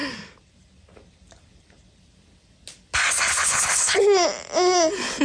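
Six-month-old baby laughing: a breathy burst of giggling squeals that starts suddenly about two and a half seconds in, after a brief falling voice sound at the start.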